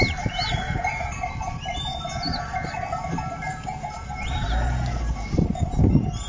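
A large flock of sheep passing close by on a road: a busy patter of hooves with bells clinking among the animals.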